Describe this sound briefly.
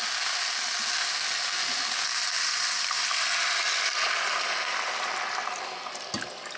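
Beef and vegetables sizzling in a pot.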